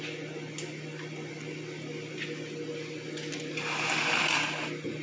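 Chopsticks clicking and stirring through a bowl of fried rice, with a louder rustling scrape about three and a half seconds in, over a steady low appliance hum.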